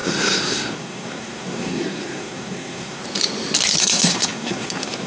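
Sharp plastic clicks and clatter from a Kamen Rider Build Fullbottle toy being turned and handled in the fingers, in a quick cluster lasting about a second a little past halfway. A short soft hiss comes just after the start.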